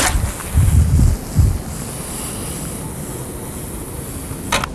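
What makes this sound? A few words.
fishing rod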